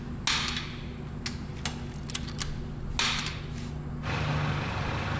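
Click-type torque wrench tightening wheel bolts: two sharp clicks about three seconds apart, each as the wrench breaks over at its set torque, with a few fainter ticks between them.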